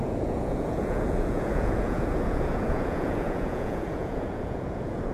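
Storm wind rushing across the microphone with surf breaking, a steady low-pitched noise that swells in gusts a second or two in. The wind and waves are driven by a hurricane.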